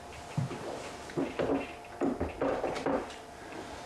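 About six light knocks and clicks spread over a few seconds: hands handling a foam-and-plastic RC model airplane on a workbench.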